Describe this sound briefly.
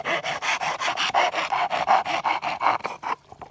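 Steel hand file scraping across the rim of a gum-wood bowl blank in rapid back-and-forth strokes.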